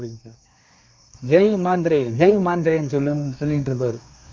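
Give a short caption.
A man talking in Tamil over a steady high-pitched drone of insects.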